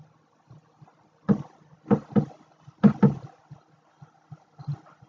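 Several short knocks and taps from hands handling things on a lab counter, some in quick pairs, over a faint steady hum.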